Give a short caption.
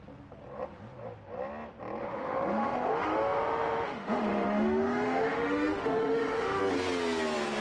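Single-seater race car engine revving hard and accelerating through the gears.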